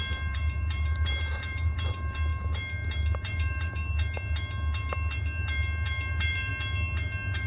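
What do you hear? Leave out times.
Grade-crossing warning bell ringing with rapid, even strokes over the low, steady rumble of a train.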